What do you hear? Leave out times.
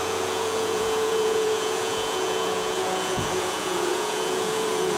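Vacuum cleaner running steadily on a rug, its motor whine shifting slightly in pitch a couple of times.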